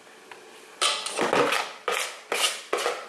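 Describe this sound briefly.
A small spoon knocking and scraping against a mixing bowl while scooping batter.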